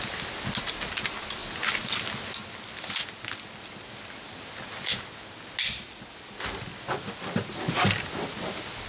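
Vostok Margolin .22 Short target pistol being handled, with a scattered series of sharp metallic clicks and clacks; the two loudest come about three and five and a half seconds in.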